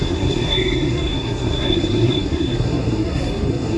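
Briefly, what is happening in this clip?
SMRT C151 metro train heard from inside the car as it slows into a station: a steady low rumble from the running gear.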